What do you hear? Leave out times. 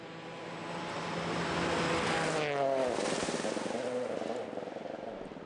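Toyota GR Yaris AP4 rally car approaching at speed on a gravel stage.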